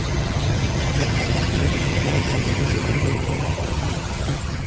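A train running past on the line: a loud, steady rumble of wheels on rails, deepest and strongest at the bottom.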